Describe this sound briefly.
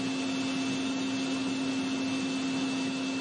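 Steady whir of a forced-air gas forge running, with a constant hum.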